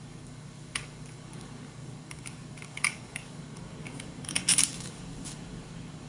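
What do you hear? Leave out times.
Hard 3D-printed plastic coupling halves clicking and scraping together as they are handled and fitted by hand.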